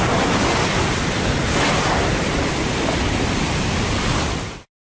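Heavy rain pouring: a steady rushing hiss with a brief swell about two seconds in. It fades out and stops just before the end.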